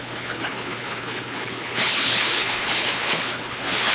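Steady low hum of aquarium equipment. About two seconds in, a loud rushing noise starts suddenly and lasts over a second, followed near the end by knocks and rustling as bags are handled in a styrofoam shipping box.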